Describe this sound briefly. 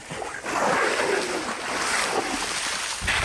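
Shovel scraping and scooping wet salt crust in irregular strokes.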